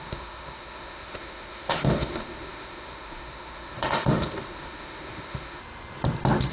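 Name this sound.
file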